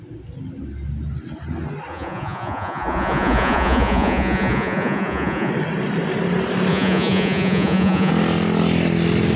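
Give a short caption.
A motor vehicle drives past on the road.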